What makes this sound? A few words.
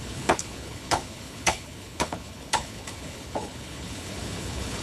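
machete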